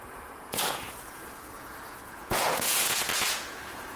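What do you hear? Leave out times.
Homemade 32-shot fireworks cake firing its shots.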